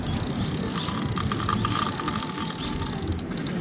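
Fishing reel ticking in a quick run of small clicks over a steady high hiss, with a hooked arapaima on the line.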